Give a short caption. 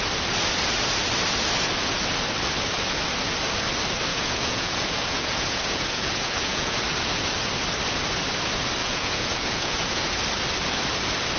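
Loud, steady static hiss like white noise, even and unbroken, brighter toward the high end: the sound of a faulty or dropped-out audio track rather than anything in the room.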